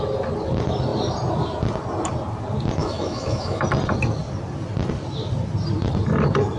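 Scattered light knocks and clicks as a hinged wooden bird-feeder pole is swung up by hand, with a few faint bird chirps behind.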